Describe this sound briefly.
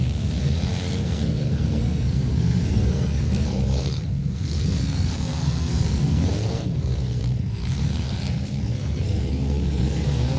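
Demolition derby car's engine heard from inside the cabin, running hard over a heavy low rumble, its pitch rising and falling again and again as it is revved.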